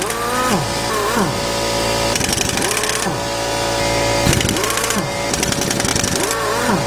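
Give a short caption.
Pneumatic impact wrench hammering away at the flywheel bolts to loosen them.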